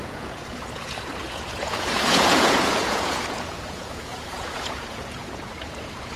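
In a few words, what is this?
ocean waves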